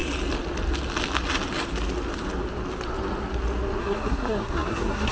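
Steady low rumble of wind and road noise from a bicycle ride, with a faint steady hum and a few brief clicks about a second in.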